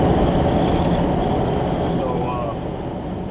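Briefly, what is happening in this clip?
Engine and road noise inside a moving vehicle.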